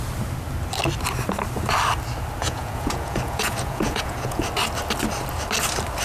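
Wooden chopsticks stirring instant noodles in a paper cup, with a string of light clicks and scrapes as they knock against the cup wall.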